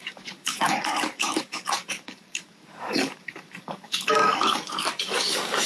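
Close-miked eating sounds: chewing and wet mouth clicks on a mouthful of hot vermicelli noodle soup. Just past four seconds comes a louder pitched, voice-like sound.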